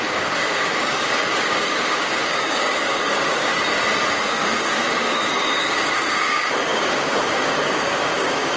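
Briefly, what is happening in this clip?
Steady jet engine noise in flight.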